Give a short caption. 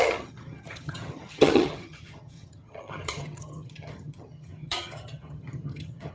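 Metal cookware and utensils clinking and clattering in a few separate knocks.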